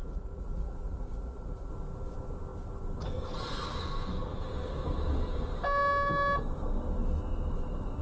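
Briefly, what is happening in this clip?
Steady low rumble of a DB Class 628 diesel railcar heard from the cab as it rolls slowly into a station.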